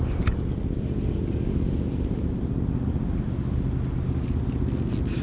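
Wind buffeting the camera's microphone as a steady low rumble, with a few light clicks and a short patch of higher clicking about a second before the end.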